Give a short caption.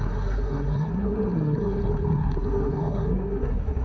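UAZ-469 off-road vehicle's engine revving up and down repeatedly as the truck crawls over rough snowy ground.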